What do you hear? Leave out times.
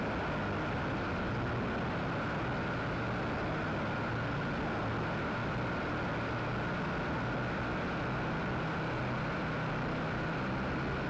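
WLtoys V222 quadcopter's four small electric motors and propellers running in flight, heard loud and close from the onboard camera mounted on the quad: a steady whine over a dense rushing noise.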